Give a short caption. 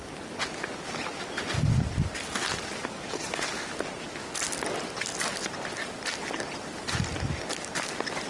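Footsteps crunching over dry twigs, leaves and ash, with irregular snaps and crackles and a few dull thuds.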